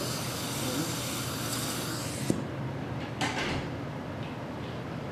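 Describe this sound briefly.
Dental implant handpiece running at low speed with a suction hiss as it drives a 2.5 mm mini dental implant into the upper jaw.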